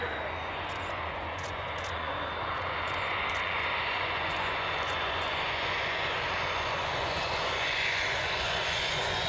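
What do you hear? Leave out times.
Steady low drone of jet engines heard from inside an airliner cabin.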